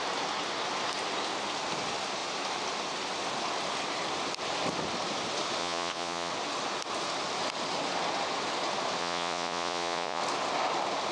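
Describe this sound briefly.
Heavy tropical-cyclone rain pouring steadily, an even dense hiss with scattered sharp ticks of drops striking nearby surfaces.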